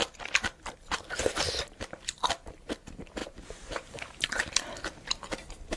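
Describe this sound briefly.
Close-miked eating sounds: a person chewing crunchy kimchi, with many short crunches and mouth clicks.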